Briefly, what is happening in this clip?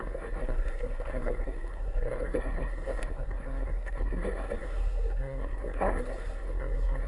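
Small inflatable boat under way at slow speed: a steady low hum with water splashing and knocking against the hull.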